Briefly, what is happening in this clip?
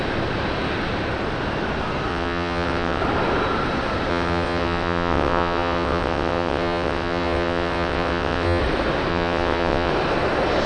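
Boeing 737-800 jet engines during a landing and runway rollout, a steady jet roar.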